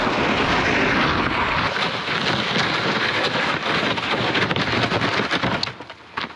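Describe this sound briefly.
Loud rumbling and rustling noise close on the microphone, like wind buffeting or clothing rubbing, as someone walks through deep snow.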